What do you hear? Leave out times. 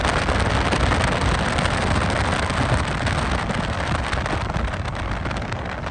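Steady rushing wind and road noise from a car driving alongside a BNSF freight train, with the train's low rumble underneath.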